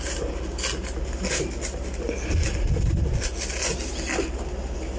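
Soft rustling and light ticks of hands working plant cuttings into potting soil in a plastic planter, with a few low handling bumps around the middle.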